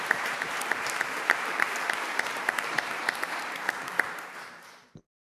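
Audience applauding with many overlapping claps. The applause fades and then cuts off suddenly about four and a half seconds in.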